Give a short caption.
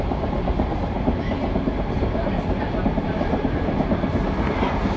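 Passenger train running along the rails, heard from inside the carriage: a steady rumble of wheels and running gear.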